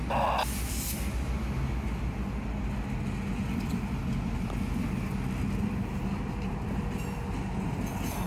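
EMD GP38 diesel-electric locomotive, its 16-cylinder two-stroke engine running with a steady low rumble as it slowly pulls a string of tank cars past. A brief hiss comes about a second in.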